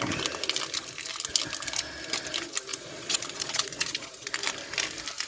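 Stir-fry vegetables crackling and sizzling in a wok while meat cubes are tipped in and pushed down by hand, with a fast irregular patter of small clicks and pops.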